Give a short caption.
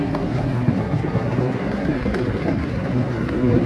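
OO gauge model freight train rolling past on its track, a steam locomotive and a long rake of loaded flat wagons making a steady rumble with faint ticks from the wheels, over the general noise of the exhibition hall.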